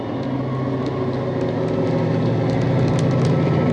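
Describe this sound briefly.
DCC sound-decoder diesel locomotive sounds played through an OO gauge model's small speaker.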